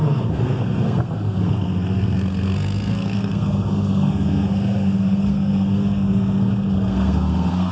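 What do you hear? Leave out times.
Off-road vehicle engines running as 4x4s drive through deep mud and water, with a steady engine drone and the noise of churning mud and water.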